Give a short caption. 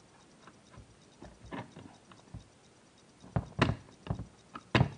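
Scattered small metal clicks and taps of pliers and a screwdriver working in the gear mechanism of a power seat track.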